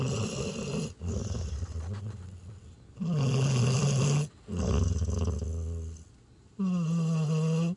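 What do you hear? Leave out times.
Border collie–Australian shepherd mix snoring in deep sleep.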